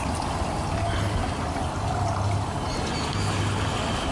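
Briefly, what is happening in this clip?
Steady noise like trickling or running water.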